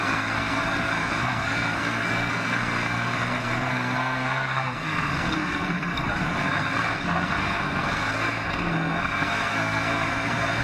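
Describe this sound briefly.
Dirt-track modified race car's V8 engine heard from inside the open cockpit at race speed.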